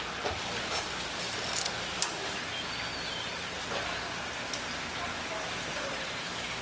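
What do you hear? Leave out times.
Eel fillets sizzling on a grill over glowing coals, a steady hiss, with sharp metallic clicks now and then as tongs knock against the grate.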